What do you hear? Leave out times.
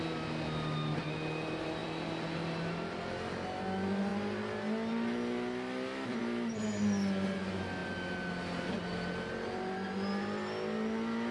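Ferrari 458 GT2 race car's V8 engine heard from inside the cockpit, at full race pace: its pitch climbs and falls steadily, with sudden steps at the quick gear changes.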